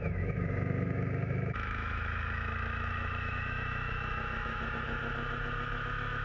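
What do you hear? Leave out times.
Motorcycle engine running while riding, its note rising and falling with the throttle, with road and wind noise, recorded by a Garmin VIRB Ultra 30's microphone.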